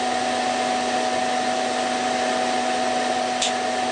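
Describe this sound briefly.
Pelonis disc furnace space heater's blower fan running steadily with a constant hum, on the fan setting while its disc heating elements cool off.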